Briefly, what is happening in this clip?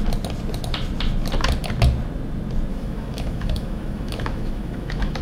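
Irregular, fairly quiet clicking and tapping of a computer keyboard, many keypresses in quick, uneven succession, over a steady low hum.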